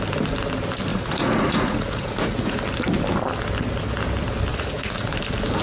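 Newborn Sphynx kittens suckling at their mother cat, making faint wet smacking and clicking sounds scattered throughout.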